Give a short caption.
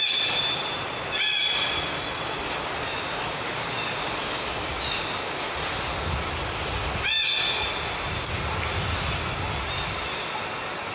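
Short high-pitched animal calls, about ten of them at irregular intervals, each a brief clear cry.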